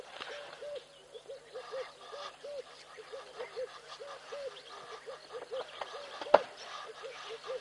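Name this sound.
animal call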